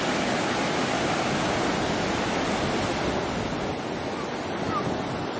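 Ocean surf: waves breaking and washing up a sandy shore in a steady rush.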